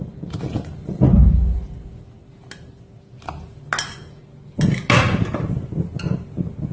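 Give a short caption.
Metal ladle and bowl knocking and clinking against a metal soup pot as chopped herbs are tipped in and stirred. There are a handful of separate knocks.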